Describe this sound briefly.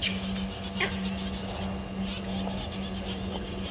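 Birds calling in the bush: sharp, quick down-slurred notes a few times, with chattering between them, over a steady low hum.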